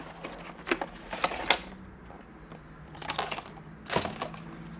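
Cardboard box and clear plastic packaging being handled during an unboxing: the inner box slid out of its sleeve and the plastic case taken out, a scatter of sharp clicks, taps and scrapes, loudest about one and a half seconds in and again around four seconds in.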